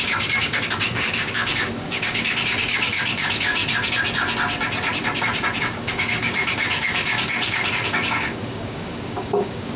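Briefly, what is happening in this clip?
A paint marker's tip scrubbing quickly back and forth on canvas, coloring in an area, in long scratchy stretches with brief pauses.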